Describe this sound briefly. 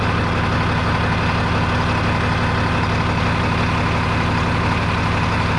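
Tata 1613 SE lorry's diesel engine idling steadily.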